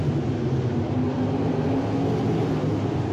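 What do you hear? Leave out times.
A pack of IMCA Modified dirt-track race cars racing around the oval, several V8 engines running loud and unbroken together as the field circulates.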